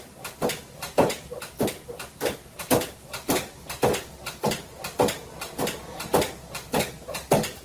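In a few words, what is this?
cat flap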